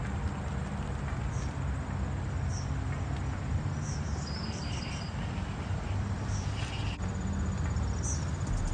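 Insects chirping outdoors: a thin, steady high trill with scattered short high chirps, over a constant low rumble.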